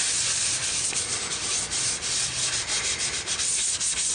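Gloved hand rubbing metal polish paste across a plastic headlight lens: faint scratchy rubbing strokes, a little louder near the end.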